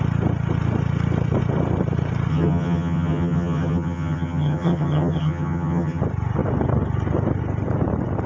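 Motorcycle engine running steadily under way, with a constant low rumble of wind and road noise.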